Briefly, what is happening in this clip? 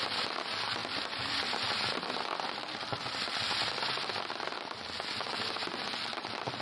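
Fireworks display: a continuous barrage of many small rapid cracks and pops from fireworks fired in quick succession, with no pause.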